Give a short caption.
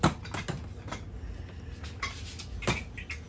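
Metal hand tools clinking and clanking against a steel workbench and a brake spindle assembly as a breaker bar is worked on a stubborn, very tight bolt, with a few sharper metal knocks.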